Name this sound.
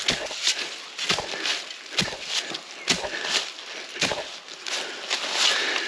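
digging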